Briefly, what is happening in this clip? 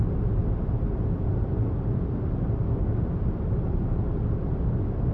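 Car driving along a road: a steady low rumble of engine and tyre noise, without changes.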